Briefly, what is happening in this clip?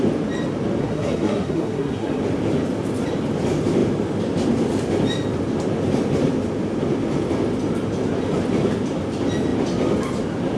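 Inside the cabin of a 485-series electric train running at speed: a steady rumble of wheels on rail, with scattered clicks as the wheels pass over rail joints, while it crosses a steel truss bridge.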